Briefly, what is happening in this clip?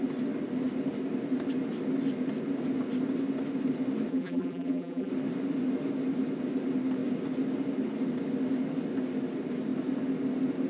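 Steady low hum of room noise, with faint, irregular scratching of a paintbrush stroking oil paint on a linen panel.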